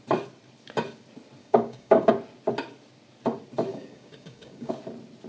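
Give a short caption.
Irregular soft taps and rustles of hands dipping and turning chicken pieces in white ceramic dishes of beaten egg and breadcrumbs while breading nuggets.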